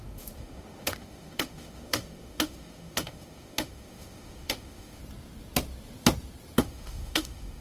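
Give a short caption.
Knife chopping on a cutting board.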